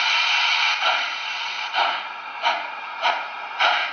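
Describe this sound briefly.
Sound from a Märklin H0 Union Pacific 844 model steam locomotive: a steady steam hiss.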